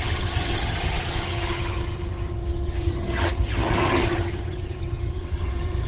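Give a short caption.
SAB Kraken 580 electric RC helicopter flying aerobatics on a 12S battery, its motor and gear train giving a steady high whine that dips briefly in pitch a couple of times. The 603 mm rotor blades whoosh, swelling and fading as it manoeuvres.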